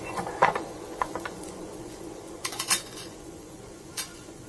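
Metal spatula tapping and scraping against a non-stick frying pan while a bread-and-egg omelette is folded over, a few light separate clicks spread out over a faint steady hum.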